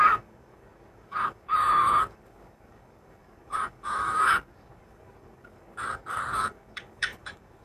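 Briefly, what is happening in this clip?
Cockatiel chattering.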